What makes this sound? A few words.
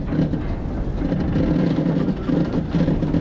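roller coaster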